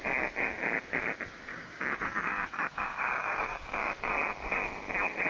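Shortwave SDR receiver audio on the 40-metre amateur band: a single-sideband voice, thin and narrow in tone, over receiver hiss, in short bursts like talk but not clearly intelligible. It cuts off suddenly at the end as the radio is retuned.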